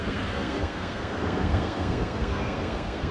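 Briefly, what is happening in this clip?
Ocean surf breaking on a sandy beach: a steady, unbroken rush of waves, with a low rumble of wind on the microphone.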